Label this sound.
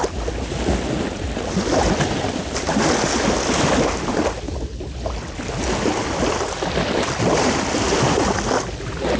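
sea waves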